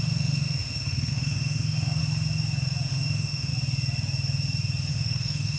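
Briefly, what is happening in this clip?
Steady, high-pitched insect drone holding one constant pitch, over a low steady hum.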